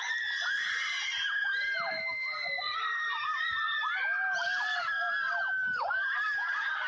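Many girls screaming and shouting at once in high, drawn-out cries, their voices overlapping without a break: a school crowd cheering on a cheerleading squad.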